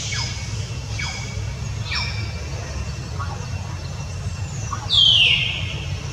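Several short, high calls that fall in pitch, the loudest a bit over four and a half seconds in, over a steady low rumble.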